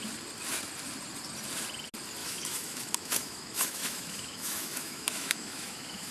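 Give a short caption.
Cut leafy branches rustling and crackling as they are spread and pressed down into a bed of leaves, with many sharp snaps and crackles scattered throughout. Insects buzz steadily behind as a thin, high, unbroken tone.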